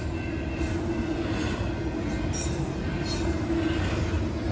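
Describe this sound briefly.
Union Pacific double-stack intermodal freight train passing close by: a steady rumble of steel wheels on rail, with scattered clicks and a thin, steady wheel squeal.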